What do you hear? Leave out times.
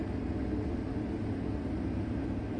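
Combine harvester running steadily while it harvests corn: a constant deep drone of the engine and threshing machinery.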